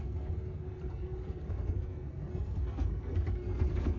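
Cab interior of a moving heavy truck: steady low engine and road rumble with a steady hum running through it, and a few light knocks about three seconds in.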